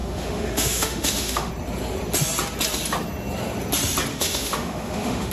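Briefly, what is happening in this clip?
Automatic plastic hanger bag making machine running.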